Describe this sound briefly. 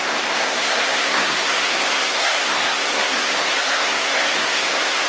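Waterfall rushing steadily, water pouring over rock.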